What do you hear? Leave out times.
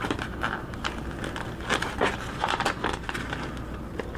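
Clear vinyl transfer tape being slowly peeled back off adhesive vinyl on a plastic bucket, crackling and crinkling irregularly as it lifts.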